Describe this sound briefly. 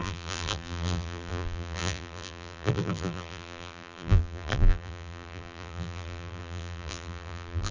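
Keys jangling amid scattered knocks and clicks of handling inside a car.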